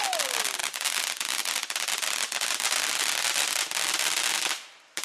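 Ground firework fountain throwing sparks with a dense, rapid crackle of small pops. It cuts off about four and a half seconds in, then after a couple of single pops the crackling starts again near the end.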